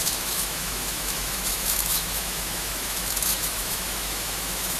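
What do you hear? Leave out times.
Freshly honed straight razor shaving lathered stubble on the upper lip.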